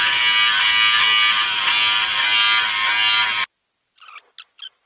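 Cordless electric beard clipper running with a steady high buzz while trimming a mustache. It cuts off suddenly about three and a half seconds in, leaving near silence.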